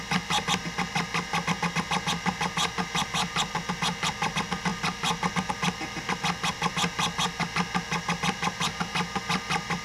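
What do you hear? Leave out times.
Hitachi DK505-2 26 MB stepper-motor hard drive seeking non-stop during a random-access benchmark.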